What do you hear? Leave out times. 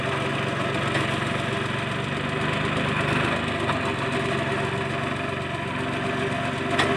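Mini tractor's engine running steadily.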